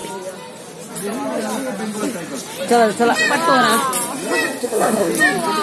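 Several people's voices chattering and overlapping, louder from about three seconds in.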